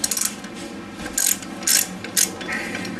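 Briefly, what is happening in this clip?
Hand tools clicking and clinking irregularly against the bolts and metal bracket of a VW VR6's power steering pump as it is unbolted.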